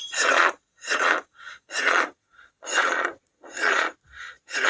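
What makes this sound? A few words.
phone speaker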